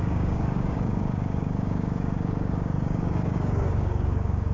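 Motorcycle engine running steadily with a low, even note, its upper tones thinning a little about four seconds in.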